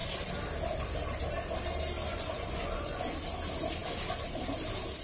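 Water running steadily during a puppy's bath, with a louder rush of water starting near the end.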